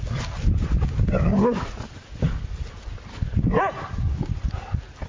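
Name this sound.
dog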